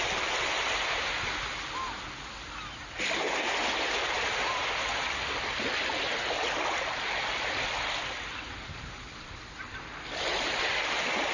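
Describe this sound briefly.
Small waves breaking on a sandy beach and washing up the shore.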